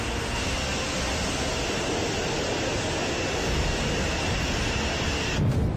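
Fighter jet engine at high power on a takeoff run: a loud, steady roar with a high whine running through it. The upper hiss cuts off about a second before the end, leaving the lower rumble.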